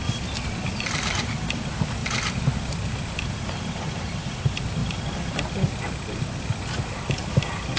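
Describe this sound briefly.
A horse's hoofbeats on sand arena footing as it trots.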